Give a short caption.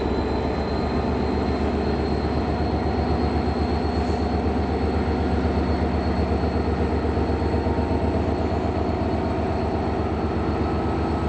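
Class 66 diesel-electric locomotive's two-stroke EMD V12 engine running close by with a deep, steady throb.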